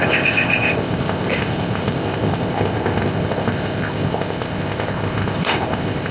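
Pork pieces simmering in broth in an aluminium wok, a steady bubbling hiss, with one sharp clink of a utensil against the pan about five seconds in.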